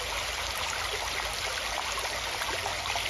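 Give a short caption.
Shallow stream running fast over rocks, a steady rush of water with many small splashes and gurgles through it.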